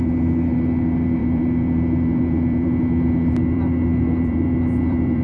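Ryanair Boeing 737's jet engine heard from inside the cabin by the wing while climbing out after takeoff: a loud, steady drone with a strong low hum and a thin high whine.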